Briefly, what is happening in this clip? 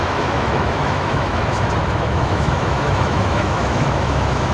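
Steady noise inside a moving car's cabin in heavy rain: rain on the roof and windscreen, tyres on the wet road, and the engine's low hum underneath, unchanging throughout.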